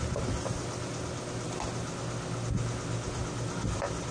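About half a dozen short clicks and light knocks from an electric fan's rotary switch and its housing being turned and handled during a continuity check with an analog multimeter. The sharpest clicks come about two seconds in and near the end, over a steady low hum.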